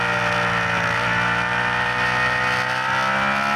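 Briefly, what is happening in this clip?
Yamaha YZF-R1's crossplane inline-four heard onboard at race pace.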